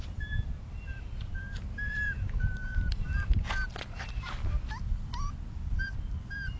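Three-week-old Akita puppies whimpering and crying in a run of short, high-pitched squeaks, about two a second, over a steady low rumble.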